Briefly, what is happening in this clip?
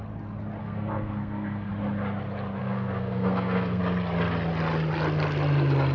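Rolls-Royce Merlin V12 engines of a pair of Spitfires running on low display passes.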